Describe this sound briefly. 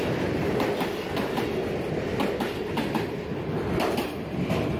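Railway passenger coaches passing at speed: a steady rumble of wheels on rail, with a rapid, irregular clickety-clack as the wheels cross rail joints.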